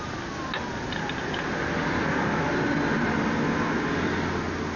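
Low engine hum of a passing vehicle, swelling to its loudest about three seconds in and then easing, with a few light clicks as the transmission's linear solenoid is lifted off its housing.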